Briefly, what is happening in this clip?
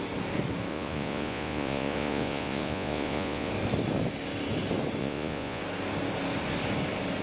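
Leonardo AW139 helicopter running on the ground, its twin turboshaft engines and spinning main rotor giving a steady high whine over a fast rotor beat.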